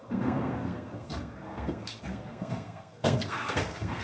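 A wooden door being handled, with a sharper knock or clatter a little after three seconds in, over faint voices and rustling.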